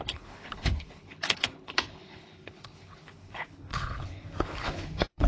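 Scattered sharp clicks and metallic rattles from a metal dog crate's mesh door being handled and latched. Near the end it cuts suddenly to the steady low rumble of a van engine heard from inside the cab.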